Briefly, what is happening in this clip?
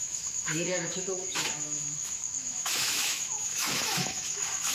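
Crickets chirring steadily in a high, even trill.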